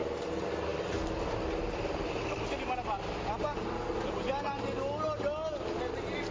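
Motorcycle engine idling steadily, with men's voices talking and calling out in the middle.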